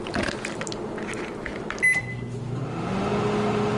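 A few soft taps and clicks, then a single keypad beep about two seconds in as a microwave oven is started, followed by the oven's steady running hum.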